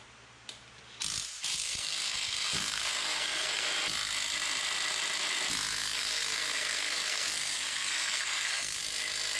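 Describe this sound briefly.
DeWalt cordless impact wrench hammering as it runs the lug nuts down on a rear wheel.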